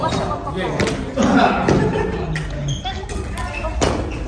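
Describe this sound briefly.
Badminton rally: sharp racket strikes on the shuttlecock at irregular intervals.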